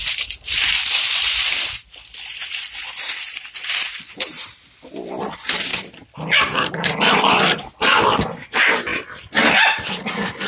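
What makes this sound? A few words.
dog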